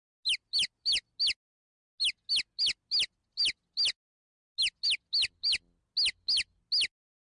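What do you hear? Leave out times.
Young chicks peeping.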